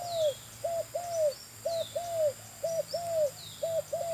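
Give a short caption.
Spotted dove cooing.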